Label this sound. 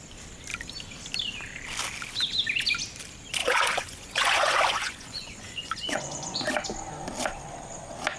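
water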